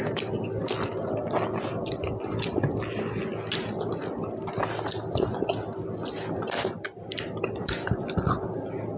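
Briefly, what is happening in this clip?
Close-miked chewing of mouthfuls of rice mixed with mutton curry, eaten by hand, with wet mouth clicks and the squish of fingers working rice on a banana leaf. Many sharp clicks come throughout.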